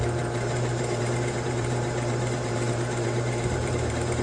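Juki industrial sewing machine stitching steadily at a gentle pace under light pedal pressure, with a constant motor hum underneath.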